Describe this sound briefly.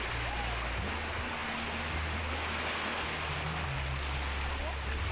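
Small waves washing in over a shallow reef flat onto a sandy shore, a steady surf wash.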